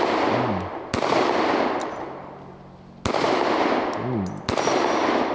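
Taurus GX4 9mm micro-compact pistol fired four times at an uneven, unhurried pace, a second or two between shots, each shot trailing off in a long echo.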